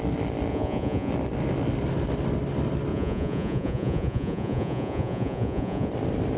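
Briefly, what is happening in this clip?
Suzuki Raider 150 Fi single-cylinder motorcycle engine under way, its pitch rising and falling as it accelerates and shifts through the gears, with wind noise on the microphone.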